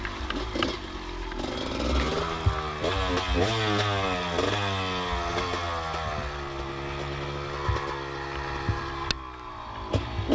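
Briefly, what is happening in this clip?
2003 Gas Gas EC 250 two-stroke dirt bike engine revving up and down repeatedly as it is ridden over rough, muddy ground, with short knocks from the bumps.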